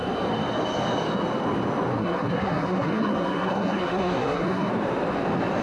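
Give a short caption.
A red Bernmobil city tram passing close by on cobbled street track.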